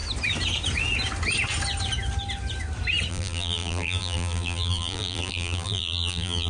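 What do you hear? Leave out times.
A brood of young chicks peeping, many short high peeps overlapping without pause.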